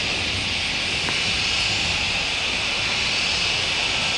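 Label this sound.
ambience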